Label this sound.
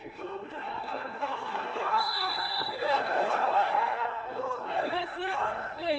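voices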